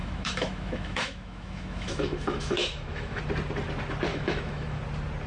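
Sharp clicks and knocks from a laptop being handled, with a short rustle of a cloth wiping its lid, over a low steady hum.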